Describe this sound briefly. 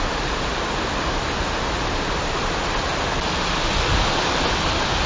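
Heavy rain falling on an elevated subway station and its tracks.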